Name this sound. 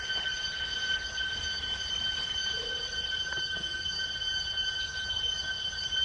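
leaf rustling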